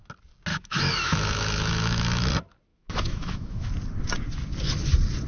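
Cordless drill running steadily for about two seconds, driving a lug bolt to fasten a solar roof tile hook. After a brief silence, light clicks and knocks of tools being handled and set down on concrete roof tiles.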